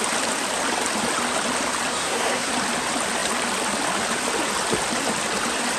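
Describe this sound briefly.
Shallow rocky creek flowing steadily: an even, unbroken rush of running water.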